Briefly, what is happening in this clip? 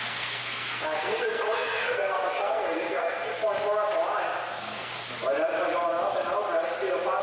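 Electric 4WD RC buggies racing on an indoor dirt track, a high hissing whine from motors and tyres that swells and fades as they pass. A man's voice calls the race, indistinct, over it, with a steady low hum.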